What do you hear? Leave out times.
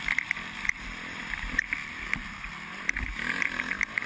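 Suzuki RM-Z250 motocross bike's 250cc four-stroke single-cylinder engine under way, heard close up from the bike. The revs rise and fall again and again with throttle and gear changes.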